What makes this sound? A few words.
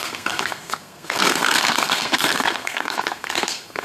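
plastic bag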